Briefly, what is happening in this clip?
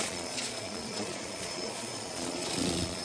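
Stick vacuum running steadily with a constant whine, sucking up a dry mix of confetti and glitter from carpet.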